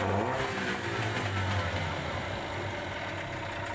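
ALLFA CG 9.9/15 outboard motor running in a water test tank with its cowling off. Its speed swings briefly near the start, then settles to a steady run.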